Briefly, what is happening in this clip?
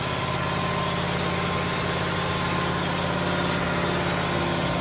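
Ural 6x6 truck's engine running steadily as the truck drives off-road laden with logs, growing gradually louder.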